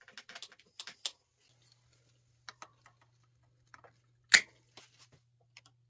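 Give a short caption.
Small clicks and metallic ticks of hand work on a bicycle's front caliper brake, the brake cable being fitted and gripped with pliers at the caliper.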